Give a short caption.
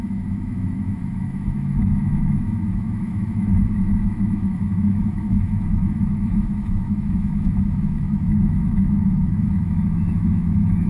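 Car interior noise while driving.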